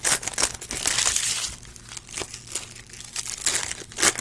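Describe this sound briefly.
Foil trading-card pack wrappers being torn open and crumpled by hand, crackling in irregular bursts.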